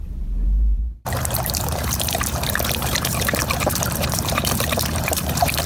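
A low rumble, then from about one and a half seconds in, water running from an outdoor tap while a dog laps at the stream, with many small splashy clicks.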